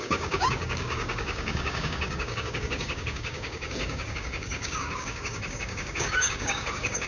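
Belgian Malinois panting faintly in a quick, even rhythm.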